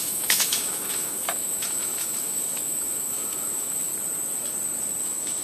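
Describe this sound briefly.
Steady high-pitched drone of insects.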